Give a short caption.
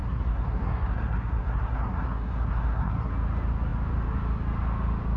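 A steady low engine drone that holds an even pitch and level, with a diffuse outdoor background haze.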